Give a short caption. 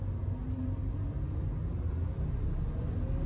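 Scania K320UB hybrid bus heard from inside the cabin while under way.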